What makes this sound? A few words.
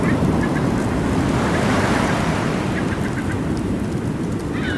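ocean surf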